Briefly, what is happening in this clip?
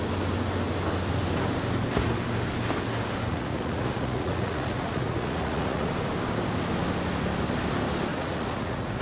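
Powerboat engines running at speed, a steady low drone, over the hiss of water and wake, with wind buffeting the microphone.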